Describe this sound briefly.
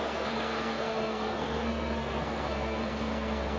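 Caterpillar C7 inline-six diesel of a Sandvik DX780R crawler drill rig idling steadily, a deep even hum.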